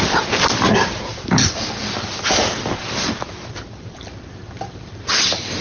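A wolfdog making short, irregular huffing noises, with a lull of about a second and a half past the middle.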